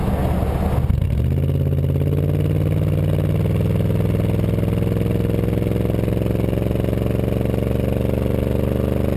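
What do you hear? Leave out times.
Ford F-150's 5.4-litre V8 running through true dual 2.25-inch straight pipes with no mufflers, heard right at the tailpipe while driving.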